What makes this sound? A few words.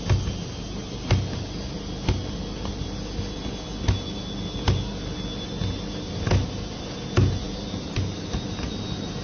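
slime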